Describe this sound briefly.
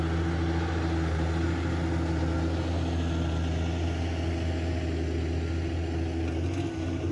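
John Deere 6210R tractor's six-cylinder diesel engine running steadily under ploughing load.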